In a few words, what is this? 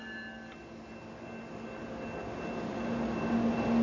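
freight train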